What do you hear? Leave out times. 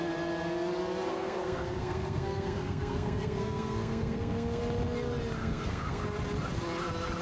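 Two 125cc two-stroke racing kart engines at full throttle.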